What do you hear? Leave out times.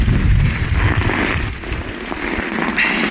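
Bicycle tyres rolling and crunching through fresh snow, with many small irregular crackles and clicks. At times there is a low rumble as well.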